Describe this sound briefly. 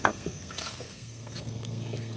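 Sounds aboard a small fishing boat on the water: a steady hiss of wind and water, with scattered light knocks and clicks.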